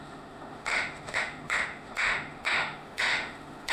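A series of seven sharp percussive hits, like claps or knocks, at uneven intervals about half a second apart, each with a short ringing tail.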